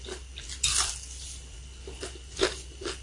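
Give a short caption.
A person chewing crispy fried fish close to the microphone.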